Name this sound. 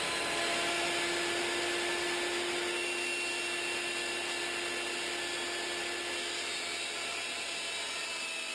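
table saw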